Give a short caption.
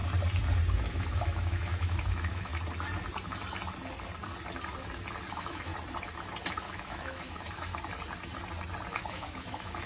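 Rice-flour adai deep-frying in hot oil: a steady bubbling, crackling sizzle.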